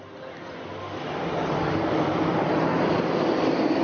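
Loud rushing mechanical noise with a low hum under it, building over about two seconds and then holding steady.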